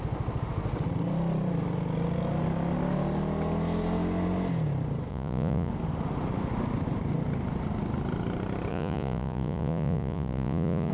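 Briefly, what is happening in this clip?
Motorcycle engine running at low speed, its pitch rising each time the throttle is opened and dropping back off throttle, several times over.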